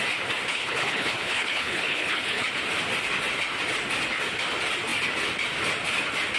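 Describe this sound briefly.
Many jacquard power looms running together in a weaving shed, making a loud, steady, rapid mechanical clatter.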